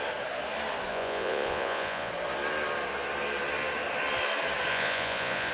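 Rokon two-wheel-drive motorcycle's engine running steadily, its pitch wavering up and down as the throttle changes.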